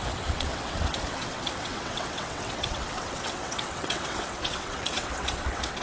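Scattered water drops pattering over a steady hiss, the drops coming more often in the second half.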